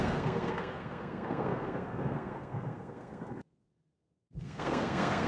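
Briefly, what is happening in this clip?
Thunder.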